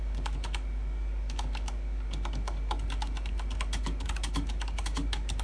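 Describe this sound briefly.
Steady touch typing at about 50 words per minute on a CM Storm QuickFire XT mechanical keyboard with Cherry MX Brown switches, thick PBT keycaps and soft O-rings: a fast run of keystroke clicks, with brief pauses now and then.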